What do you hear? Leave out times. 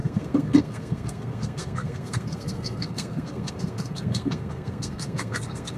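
Bristles of a small fan brush scratching and dabbing titanium white oil paint onto a wet canvas, laying in cloud highlights. A quick, uneven run of faint, short scratchy strokes.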